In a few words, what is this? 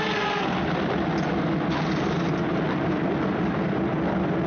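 race car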